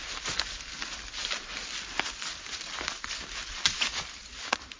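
Footsteps crunching and rustling through a thick layer of dry fallen leaves, an uneven run of crackles with a few sharper cracks about one and a half, three and a half and four and a half seconds in.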